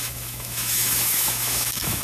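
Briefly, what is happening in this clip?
A few faint, scattered metal clicks and taps as a 1-1/8-inch socket is fitted by hand onto a rear wheel's axle nut, over a low steady hum.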